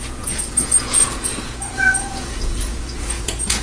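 A house cat gives one short meow about two seconds in, among scattered footsteps and knocks from a handheld camera.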